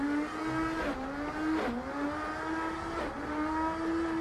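Electric blender motor at a fruit-juice stall, running steadily at a high hum, its pitch sagging briefly and recovering several times as it blends.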